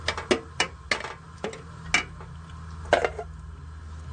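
Sharp knocks and clinks, about ten at uneven intervals, over a steady low hum.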